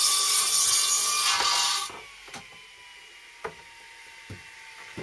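Electric mitre saw cutting through a planed timber board, loud until the cut ends about two seconds in. The blade then spins down with a faint, slowly falling whine, while a few light knocks come from the board being handled.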